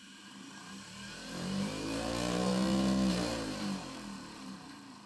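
Home-built 3D-printed brushless motor running, its hum rising in pitch as it speeds up to a peak about three seconds in, then falling as it slows down again. Its rotor is unbalanced, which sets the motor vibrating.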